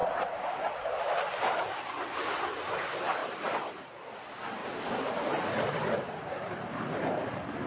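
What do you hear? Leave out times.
Loud roar of a Royal Malaysian Air Force F/A-18D Hornet's twin turbofan engines as the jet manoeuvres during a display.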